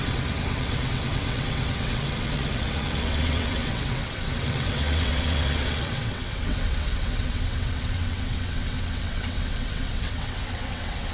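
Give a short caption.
BMW X5 engine idling and running at low revs under light load as the SUV is driven slowly onto drive-on ramps; a low, steady hum that steps up and down a few times.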